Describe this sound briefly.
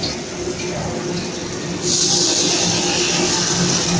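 Coconut milk sizzling as it is poured into a hot wok of sautéed spice paste and stirred in with a metal spatula.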